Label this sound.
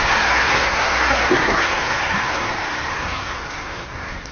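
applause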